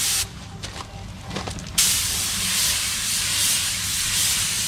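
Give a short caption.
Compressed air hissing steadily from a spray-repair air gun during bumper refinishing.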